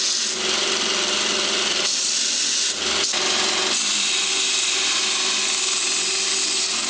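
DWT DS-350 GS bench grinder running with a belt sander attachment while a small steel mounting plate is pressed against the sanding belt: a steady motor hum under a rasping grind, broken by a few brief gaps as the piece is shifted. The grinding eases off near the end.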